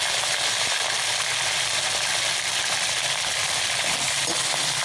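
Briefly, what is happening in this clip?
Raw chicken pieces frying in hot oil in a karahi.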